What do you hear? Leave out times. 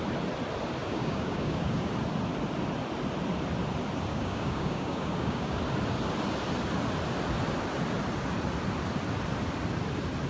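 Ocean surf: rows of waves breaking and washing up a sandy beach in a continuous rush of noise, swelling slightly now and then as a set breaks.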